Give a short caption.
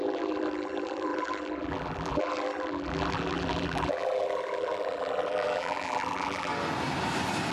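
A GE ES44DC diesel locomotive's air horn sounds two long blasts, a short one and a final long one whose pitch drops as the locomotive passes: the long-long-short-long grade-crossing signal. The steady noise and clatter of double-stack intermodal cars rolling on the rails follows.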